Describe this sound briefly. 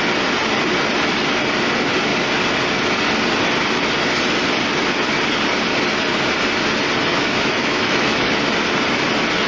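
Steady whir of a 70mm film projector and its film platters running in a cinema projection booth, with fan noise.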